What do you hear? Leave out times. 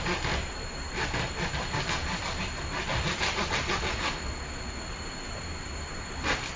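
Forest ambience with a steady high-pitched insect drone.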